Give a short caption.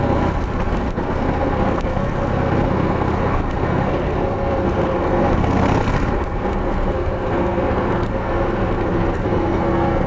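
Harley-Davidson Sportster 883 (2000) air-cooled 883 cc Evolution V-twin running on the road through tapered mufflers fitted with baffles, heard from close beside the engine. The engine note is steady.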